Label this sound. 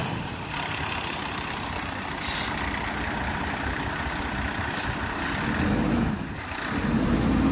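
truck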